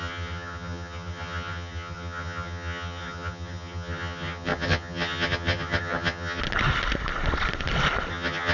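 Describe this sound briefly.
Boat motor running with a low, steady hum.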